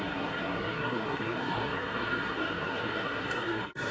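Central air conditioning system running steadily while being charged with refrigerant: an even mechanical hum with a steady high whine.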